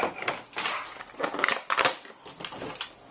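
Plastic and cardboard toy packaging being opened and handled: a busy run of crinkles, clicks and small knocks that dies down near the end.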